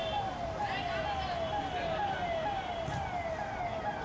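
A siren sounding a rapid, repeating falling wail, about three sweeps a second, steady throughout. A single sharp knock comes about three seconds in.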